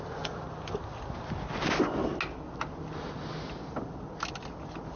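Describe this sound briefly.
Scattered clinks, knocks and ratchet clicks of hand tools on metal as the timing gear cover installer tool is unbolted from a Volvo D13 diesel engine, over a faint steady hum.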